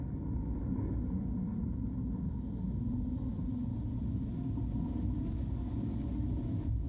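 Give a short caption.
Loud, deep rumbling drone from the water-and-laser show's soundtrack, played over loudspeakers, with a low pitch that wavers slightly.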